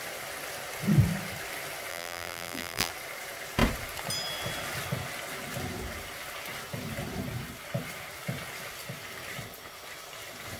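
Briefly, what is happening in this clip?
Chicken breast strips sizzling in a frying pan while a silicone spatula stirs them.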